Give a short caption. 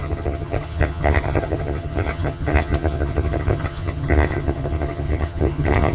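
Extra fine nib of a Moonman P135 fountain pen moving across notebook paper in fast cursive writing, a quick run of uneven pen strokes.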